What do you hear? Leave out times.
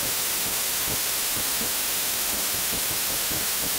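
Loud, steady static hiss, like white noise, swamping the sound track: an audio glitch in the recording.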